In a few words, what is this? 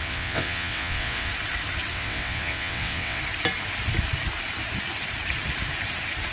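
frying food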